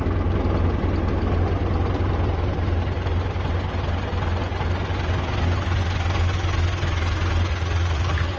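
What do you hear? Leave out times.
Older Fendt tractor's diesel engine running steadily at a constant speed with a deep, even drone, heard from the tractor itself.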